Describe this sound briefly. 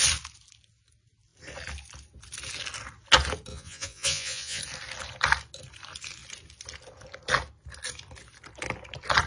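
Bubbly slime being stretched, pulled and squeezed by hand, giving off dense sticky crackling and popping as air bubbles burst.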